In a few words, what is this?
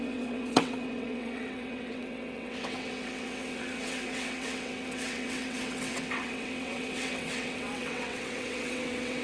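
wood sanding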